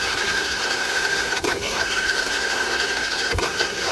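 Drill press turning a large bi-metal hole saw through a metal plate: a steady grinding whine of the cut, broken three times by a short click. The cut is near breakthrough, going faster now that part of the saw's cutting edge is in open air.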